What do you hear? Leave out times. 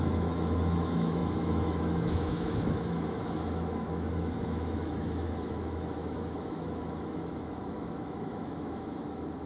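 Diesel trains at a station.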